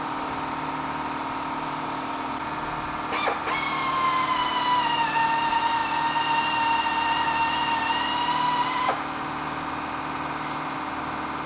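Right-angle drill boring a pin hole into the steel nose of a 5.7 Hemi crankshaft through a drill guide, lubricated with WD-40. About three seconds in it starts a steady high whine that dips slightly in pitch under load, then rises and cuts off sharply about eight and a half seconds in.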